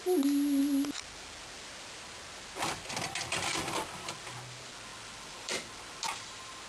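A hummed voice note falling in pitch, levelling off and stopping about half a second in. Then a quick cluster of clicks and clunks from a VCR's buttons and tape mechanism, followed by two more single clicks.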